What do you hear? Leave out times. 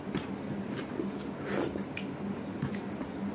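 Close-up hand-eating sounds: scattered small wet clicks and smacks of chewing, along with fingers scraping rice off a plate, over a faint steady hum.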